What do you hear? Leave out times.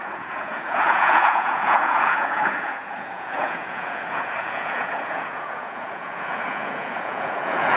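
Boeing F/A-18 Hornet jet engines passing low overhead.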